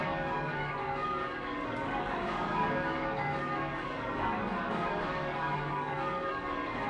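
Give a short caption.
Change ringing on a ring of twelve church bells, tenor 28-2-16 cwt in C#. Each row sounds as a quick run down the scale.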